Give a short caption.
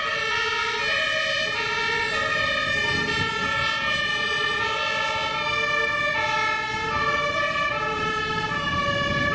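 Two-tone German emergency sirens (Martinshorn) on several fire engines in convoy, sounding at once so that their high-low alternations overlap. Truck engines and tyre noise run underneath.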